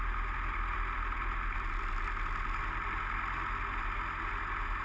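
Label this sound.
aircraft engine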